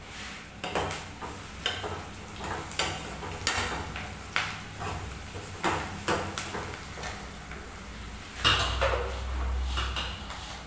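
Irregular clinks and knocks of steel kitchenware: a metal spoon stirring chopped onions in a steel frying pan on the gas stove, and dough being worked in a steel tray. The loudest knock, with a dull thud under it, comes about eight seconds in.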